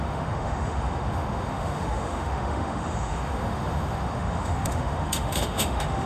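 Steady outdoor ambience with a low rumble, then a quick run of five or so short, sharp clicks about four and a half seconds in, as a steel vacuum flask and a cup are handled.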